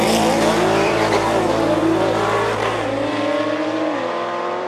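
A Nissan GT-R and a Chevrolet Camaro launching off a drag strip start line and accelerating flat out, engines revving up through the gears with a sharp drop in pitch at each upshift, about three seconds in and again a second later, getting slightly quieter as they pull away.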